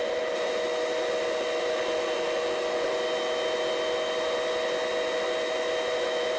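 Helicopter turbine and rotor running steadily at a low hover: a loud, even whine with several held high tones over a rushing noise, with no change in pitch.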